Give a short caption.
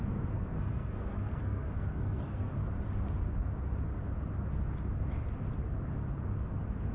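Steady low outdoor rumble, with faint light ticks now and then.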